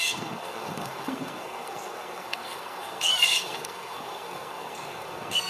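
Blue jay giving three short, harsh calls, about two and a half seconds apart, calling for its mate.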